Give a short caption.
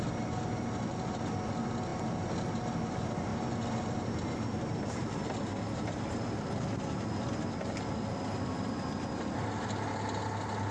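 Vehicle driving along a dirt road, heard from inside the cab: a steady engine hum over the rumble of tyres on the road surface.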